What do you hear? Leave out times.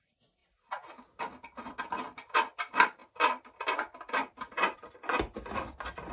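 Small screwdriver turning M3 grub screws by hand into an SLS-printed nylon truck cab: irregular small clicks and scratchy rubbing of metal on plastic.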